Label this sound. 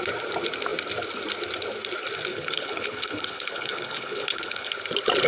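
water bubbles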